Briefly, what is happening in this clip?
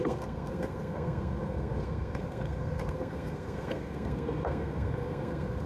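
A few sharp knocks from the hanging wooden climbing obstacle as a climber moves along it.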